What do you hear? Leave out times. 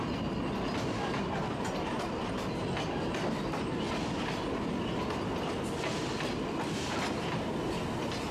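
Narrow-gauge heritage railway carriages rolling slowly past on 2 ft 6 in track, wheels clacking over the rail joints with a steady rumble.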